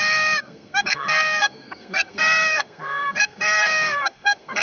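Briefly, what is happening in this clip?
Loud, close goose honking.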